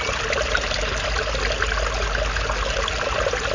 Bubbling waterfall, small stream, Údolní, Praha, Czechia - Bubbling waterfall, small hillside stream
This small stream runs from the top of hill near here to the river Vlatava. Through Branik town it flows out of sight or hearing in pipes underground. But here it still tumbles down the steep hillside. In two places it slows to form dark ponds amongst the trees where sometimes visited by a couple of mallard ducks. This waterfall is just above the lower pond and makes a nice bubbly contrast to the constant traffic noise of the area.
Praha, Česko, 6 April 2022